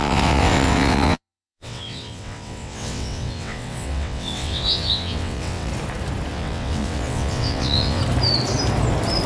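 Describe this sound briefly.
Birds chirping: short high calls scattered over a low background rumble.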